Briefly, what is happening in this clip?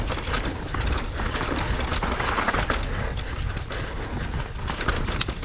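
Mountain bike descending a rough enduro trail, heard from a rider-mounted camera: wind buffets the microphone over the tyres rolling on dirt, with frequent sharp knocks and rattles from bumps.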